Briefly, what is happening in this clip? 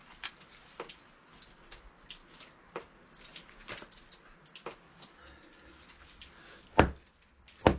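Firewood being chopped.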